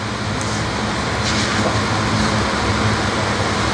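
Steady low motor-vehicle engine rumble under a loud even hiss, holding at a constant level.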